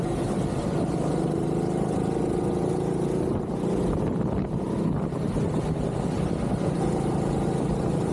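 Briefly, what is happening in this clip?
Go-kart engine running and changing pitch as the kart drives laps on a wet track.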